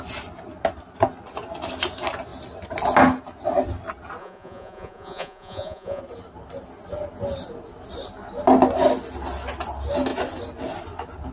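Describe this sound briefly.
Clear plastic filter case being handled and opened: irregular sharp clicks and taps of hard plastic, with soft rustling and scraping between them.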